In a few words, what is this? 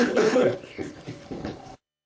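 voice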